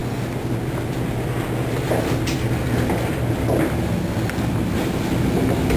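A steady low machine hum, with a few faint short knocks over it.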